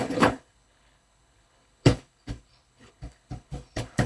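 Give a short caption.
Hard plastic Lego bricks clicking and knocking as a built Lego figure is handled and posed.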